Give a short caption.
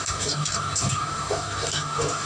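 Mussels in chermoula sauce sizzling in a hot clay tajine, with scattered soft pops and clicks at irregular intervals, while a wooden spatula stirs and spreads them against the clay.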